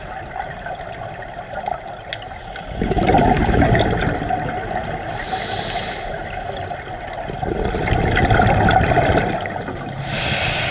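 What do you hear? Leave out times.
Scuba diver breathing through a regulator underwater.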